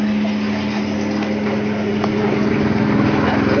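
A motor running with a steady low hum.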